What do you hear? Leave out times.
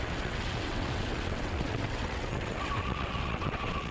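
Sodi racing kart engine heard onboard at racing speed, its note shifting up and down with the throttle, with wind rushing over the microphone.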